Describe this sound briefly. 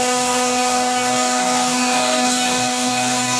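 CNC router spindle milling laminate flooring, a steady whine of several tones mixed with a vacuum cleaner running with its nozzle held at the cutter to pick up the chips.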